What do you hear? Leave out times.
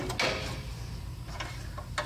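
Plastic wire-harness connectors clicking and tapping as they are handled and pressed onto the pin headers of a gate operator's control circuit board. There are a few short, sharp clicks.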